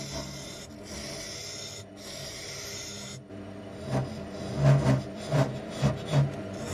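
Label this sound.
wood lathe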